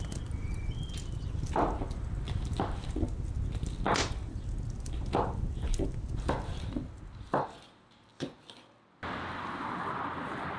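Kitchen knife chopping red chili peppers on a wooden cutting board: separate sharp knocks of the blade on the board, about one a second, the loudest about halfway through. Near the end a steady outdoor hiss takes over.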